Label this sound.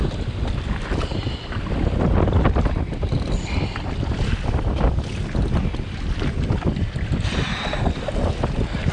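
wind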